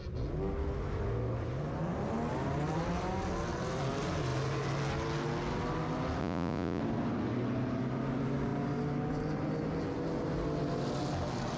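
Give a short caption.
Several track cars' engines revving hard as they accelerate down the circuit's main straight.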